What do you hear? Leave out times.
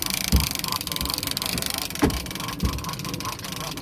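Fishing reel being wound in, with a fish on the line, its ratchet clicking rapidly.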